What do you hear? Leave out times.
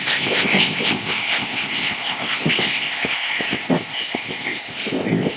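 Bulleid Battle of Britain class three-cylinder steam locomotive moving slowly as a light engine: a steady hiss of steam with regular exhaust beats.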